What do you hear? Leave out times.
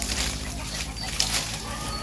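Dry, brown banana leaves rustling and crackling as they are pulled and torn from the plant, in a few bursts.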